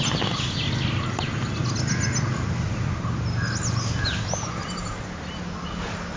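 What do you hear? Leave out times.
Birds calling throughout, crows cawing among them, in repeated short calls. A few sharp knocks stand out.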